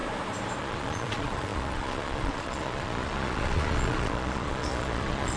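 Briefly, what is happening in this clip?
Steady low background rumble with a few faint light clicks scattered through it.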